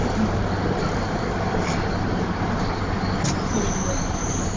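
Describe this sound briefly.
Beijing Subway Line 5 train running in the tunnel, heard from inside a crowded car: a steady rumble with a low hum and a thin high whine, as the train nears a station.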